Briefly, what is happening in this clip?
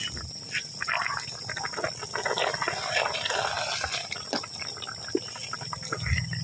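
Metal spoon knocking against an aluminium pot while food is stirred in water.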